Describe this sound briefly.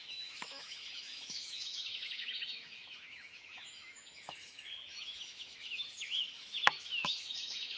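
Many songbirds singing at once, a dense chorus of chirps and trills. A few sharp clicks stand out over it.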